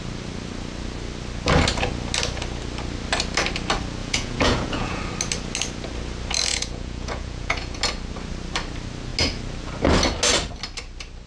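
Ratchet wrench with a half-inch socket working the cylinder head bolts loose on a Tecumseh small engine. It makes irregular clicks and clinks, with a few sharper metal knocks, the loudest about ten seconds in.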